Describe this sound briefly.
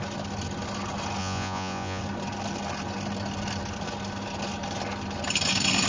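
Light clicks and knocks of a marker and a glass bottle being handled.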